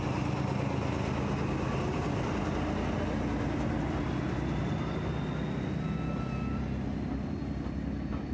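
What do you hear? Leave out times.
BR Class 14 diesel-hydraulic locomotive's Paxman Ventura six-cylinder engine, running at a low drone and opening up in steps.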